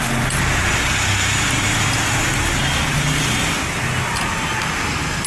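Road traffic noise: a steady low rumble of passing vehicles, with a couple of faint clicks near the end.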